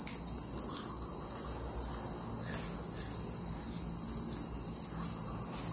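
Steady, unbroken high-pitched insect chorus, with a faint low hum beneath it.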